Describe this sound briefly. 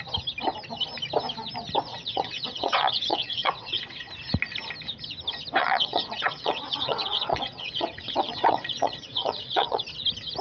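Chicks peeping without pause in high, rapid chirps while they peck at mash in a steel bowl, their beaks tapping on the metal.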